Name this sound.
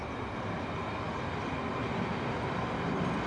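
train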